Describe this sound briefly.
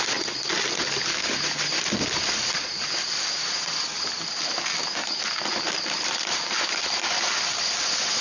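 Rustling and crinkling of grain bags being handled while ingredients are weighed out.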